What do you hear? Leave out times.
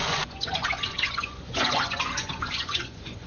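Kitchen tap running steadily into a bowl of water as salted young radish greens are rinsed.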